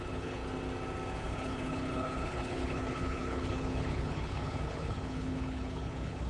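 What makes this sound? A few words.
concrete mixer truck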